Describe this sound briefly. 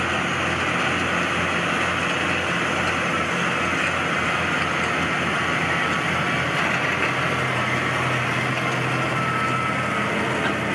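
A New Holland T7.220's six-cylinder diesel engine running steadily under load, pulling a Claas Cargos 9500 forage wagon while its pickup gathers cut grass.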